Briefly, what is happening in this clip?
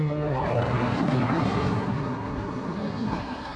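Rally cars driven flat out on a special stage, one after another. Each engine revs up hard and drops back in steps through quick gear changes as the car passes.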